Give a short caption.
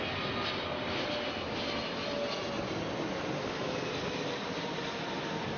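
Boeing 777 twin jet engines on landing approach, passing overhead: a steady jet rumble with a whine that grows fuller as the airliner comes over and drops in pitch as it goes away. Gusty wind buffets the microphone.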